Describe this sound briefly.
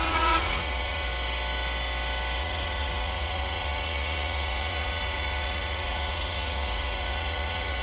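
Conner CFS210A 3.5-inch IDE hard drive (relabelled Seagate ST3211A) spinning with a steady whine over a low hum.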